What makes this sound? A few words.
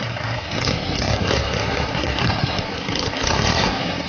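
tractor engine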